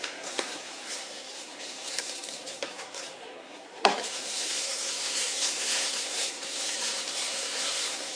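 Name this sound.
plastic bag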